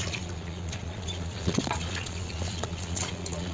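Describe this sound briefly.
Scattered sharp taps and small wet splashes as fish are handled: picked out of a cast net on wet ground and put into a water-filled metal pot.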